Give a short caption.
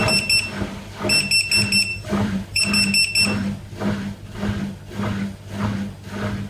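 Siemens washing machine sounding its fault alarm for error F57, a motor control board or motor fault: three quick bursts of rapid high-pitched beeps.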